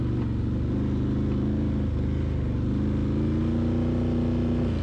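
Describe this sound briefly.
Can-Am Outlander 850 XT ATV's Rotax V-twin engine running under way.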